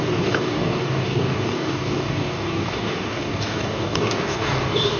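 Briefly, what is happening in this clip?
Metal spoon clinking lightly against a glass bowl a handful of times, spread out, while eating soup and rice, over a steady low background noise.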